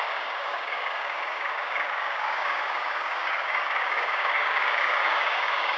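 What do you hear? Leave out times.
Steady, even traffic and road noise heard while riding a scooter slowly through congested traffic, with no distinct events.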